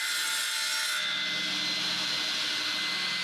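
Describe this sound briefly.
Panel saw with a 7.5 kW three-phase motor ripping a wooden board along the rip fence.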